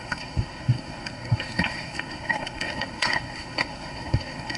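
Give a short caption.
Scattered plastic clicks and knocks as an electric bilge pump's housing is worked loose from its strainer base.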